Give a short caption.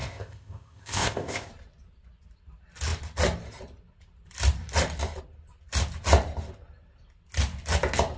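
Chef's knife chopping through green cabbage leaves onto a wooden cutting board: a steady, even rhythm of crisp cuts, each ending in a knock of the blade on the board.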